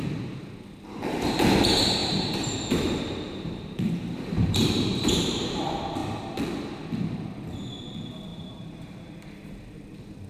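Squash rally: a squash ball struck by rackets and smacking off the court walls, a series of sharp hits that echo in the enclosed court, the loudest about one and a half seconds in and the later ones fainter.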